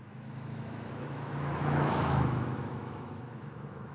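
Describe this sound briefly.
Supercharged VF Holden Commodore SSV with a built iron-block 6.0-litre LY6 V8 driving past.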